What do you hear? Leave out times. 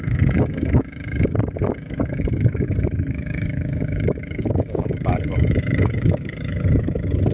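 A boat engine running at a steady speed.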